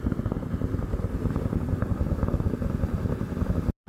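Wind buffeting the microphone: a steady low rumble that cuts off abruptly just before the end.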